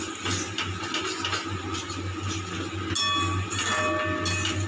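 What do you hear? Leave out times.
Metal spatula scraping and knocking against a metal kadai as thick masala is stirred and scraped off the bottom, the pan ringing briefly after the harder knocks. The strokes come in irregular bunches, over a steady low hum.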